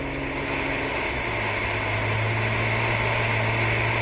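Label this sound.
diesel truck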